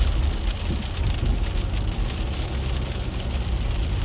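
Steady low road rumble inside a moving car's cabin, tyres running on a wet road, with faint scattered ticks of rain on the windshield.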